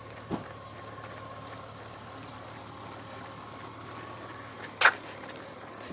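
Honda Gold Wing motorcycle's flat-six engine idling with a low steady hum. One short sharp sound about four and a half seconds in is the loudest thing heard.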